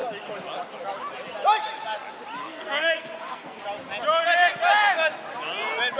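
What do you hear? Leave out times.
Footballers' voices shouting and calling to one another across the pitch during open play, with a few sharp knocks of the ball being kicked.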